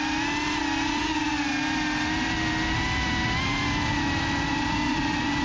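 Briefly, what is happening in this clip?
GEPRC CineLog FPV drone's brushless motors and propellers whining steadily, the pitch wavering a little with throttle, over a rumble of wind and prop wash on the onboard GoPro's microphone.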